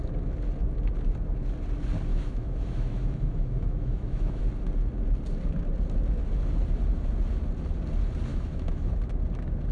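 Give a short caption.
Steady, loud low rumble inside a vehicle, with wind buffeting the microphone.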